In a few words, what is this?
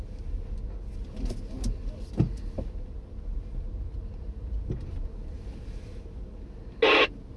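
car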